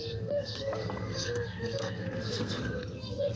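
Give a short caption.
Birds chirping in the background.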